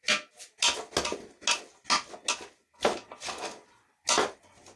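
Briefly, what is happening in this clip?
Metal spoon knocking and scraping against a large aluminium pot, stirring cut moringa roots as they fry in mustard oil.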